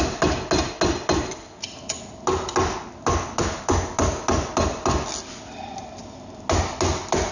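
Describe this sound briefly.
Hammer blows on a screwdriver, driving the copper winding out of a microwave oven transformer's steel core held in a bench vise. A few light knocks come first.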